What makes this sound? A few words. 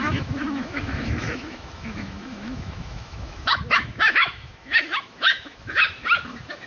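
puppies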